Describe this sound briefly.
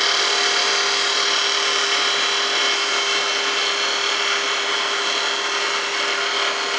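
Grizzly wood lathe spinning a wooden cylinder fast while a turning tool takes a light shear cut across it.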